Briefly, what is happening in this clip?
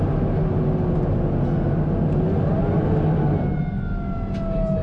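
Fire engine driving.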